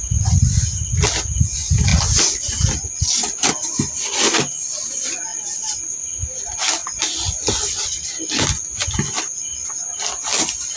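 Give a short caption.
Hands handling a cardboard shipping box and the crinkly plastic-wrapped packages inside: scattered clicks, crinkles and dull knocks.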